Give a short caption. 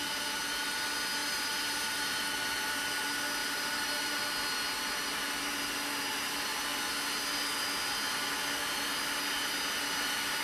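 Boeing 747-400F's Pratt & Whitney PW4000 turbofans running at ground idle, a loud rush with several steady whines.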